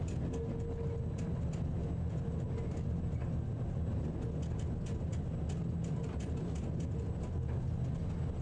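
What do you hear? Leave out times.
DSA-class diesel shunting locomotive running steadily under way, heard from its cab, with a loud, steady low drone.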